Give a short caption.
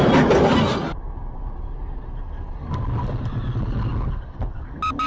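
Dashcam audio of a crash as a lorry overturns in a cloud of dust: loud, dense rushing and rumbling noise.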